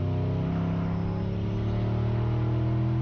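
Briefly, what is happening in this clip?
Single-turbo 5.4 L Triton V8 of a 2003 Ford F-150, heard from inside the cab, accelerating hard at full throttle with boost at about 12 psi.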